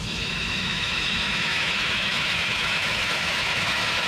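Fish sauce sizzling as it is spooned into a hot pan of fried chicken wings; the hiss starts a moment in and grows louder over the first couple of seconds, then holds steady.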